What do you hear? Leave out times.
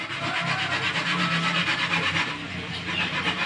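Motorised coconut grating machine running, rasping steadily over a low motor hum as coconut is grated.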